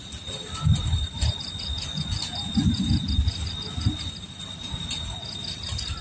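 Night-calling insects: a steady, high-pitched trill, with a quicker pulsing chirp joining for a couple of seconds, over scattered low thumps.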